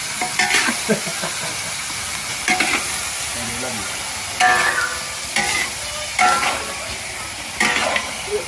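Cubed pork belly sizzling in a large steel wok, with a metal spatula stirring, scraping and clanking against the pan every second or two. About six clanks; the loudest, about four and a half seconds in, leaves the wok ringing briefly.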